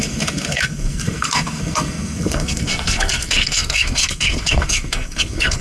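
Sausage frying in a pan, the fat crackling with many small sharp pops that grow thicker toward the middle. The sound breaks off briefly near the end.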